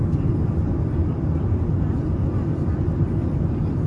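Steady low rumble inside the cabin of a Boeing 787 at cruise altitude: engine and airflow noise heard from a passenger seat.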